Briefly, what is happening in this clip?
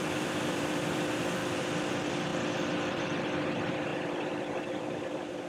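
Steady machine hum with a hiss and a few held tones but little deep bass, from harvest machinery running.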